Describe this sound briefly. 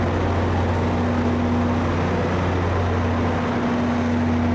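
Diesel train locomotives idling at the platforms.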